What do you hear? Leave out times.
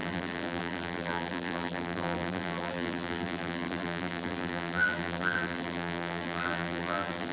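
Steady din of a shelter kennel room: a ventilation hum under the echoing barking of other kenneled dogs.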